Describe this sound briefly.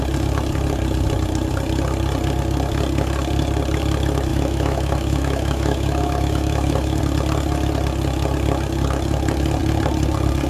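1948 Sea King 5 HP two-stroke outboard motor running steadily in a test barrel of water on its break-in run after a rebuild.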